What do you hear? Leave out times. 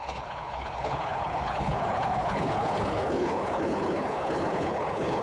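JR West 381 series limited express Yakumo electric train approaching and passing at about 110 km/h, wheels clattering over the rail joints.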